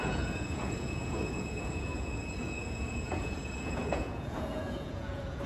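R160B subway train running alongside the platform: a steady rumble of steel wheels on rail with a thin high squeal, and a few sharp clacks as the wheels cross rail joints. About two-thirds of the way in the squeal fades and a lower hum comes in, rising slightly.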